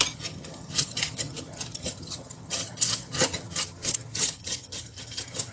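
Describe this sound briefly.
A knife scraping the scales off a small Nile tilapia on a wooden chopping block.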